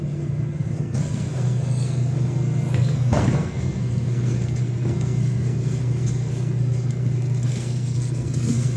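MAZ-107 city bus heard from inside the passenger cabin: its diesel engine runs steadily, the note stepping a little lower about a second in. One brief loud noise comes about three seconds in.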